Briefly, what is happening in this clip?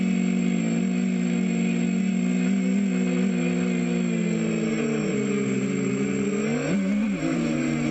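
Brushless motors and propellers of a 250-size FPV racing quadcopter, heard from its onboard GoPro.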